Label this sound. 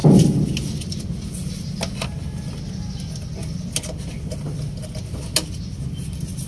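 tool handling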